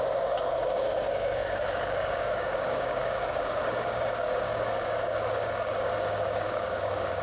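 3D-printed magnet rotor of a pulse motor spinning fast on ceramic bearings over its coil: a steady running noise with a low hum that drifts slightly lower in pitch.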